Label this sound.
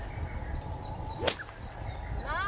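golf club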